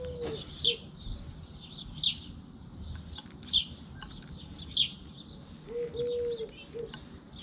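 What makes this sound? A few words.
sparrow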